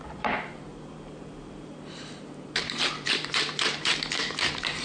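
A spice shaker shaken over fish fillets in a cast iron pan: a quick run of dry rattling taps, about six a second, from about halfway through. One sharp knock about half a second in, and a louder click right at the end.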